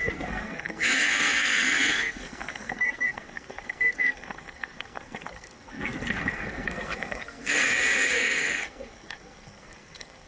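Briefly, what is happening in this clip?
Scuba regulator breathing underwater: a hissing inhale.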